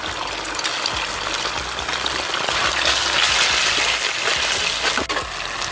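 Chili sauce and chopped garlic sizzling in hot oil in a frying pan, stirred with a spatula. The sizzle swells about two and a half seconds in, and a few sharp knocks of the spatula against the pan come near the end.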